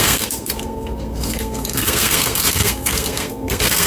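A plastic bag of frozen broccoli crinkling in several short bouts as it is handled and the florets are taken out.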